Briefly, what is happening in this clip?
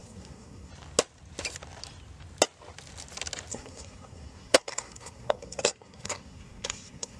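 A cleaver chopping a plant stalk on a wooden chopping board.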